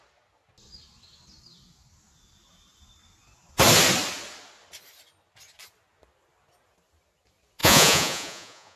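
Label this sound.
rifle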